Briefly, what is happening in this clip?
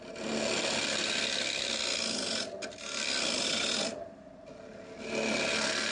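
Wood lathe running while a tool is held against the spinning wood: a rough scraping noise in repeated passes, broken by short pauses where the tool comes off, over a steady motor hum.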